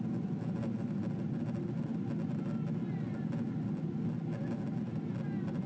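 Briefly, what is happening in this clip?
Steady cabin roar of a Boeing 777-200 in flight, jet engine and airflow noise heard from inside the cabin, deep and unchanging.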